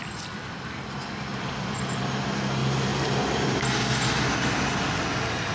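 A motor vehicle passing close by: a low engine hum builds, with a broad rushing noise joining about four seconds in, then easing slightly.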